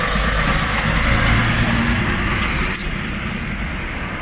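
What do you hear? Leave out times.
Road traffic passing on a city street, a truck among the vehicles.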